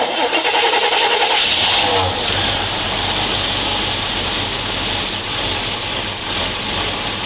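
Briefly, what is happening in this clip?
A 454 big-block V8 in a GMC 3500 truck.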